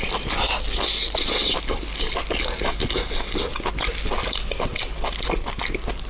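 Close-miked eating sounds: a person chewing and biting soft meat, with many quick mouth clicks and smacks following closely on one another.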